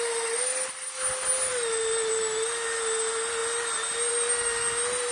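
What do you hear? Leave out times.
Dremel rotary tool running at a steady high whine against the metal of an EGR valve.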